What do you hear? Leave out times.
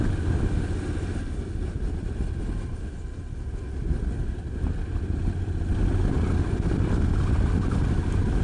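Motorcycle engine running and wind rushing on the rider's microphone while riding.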